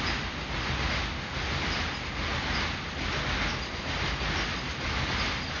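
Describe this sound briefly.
Container freight train's wagons rolling past close by.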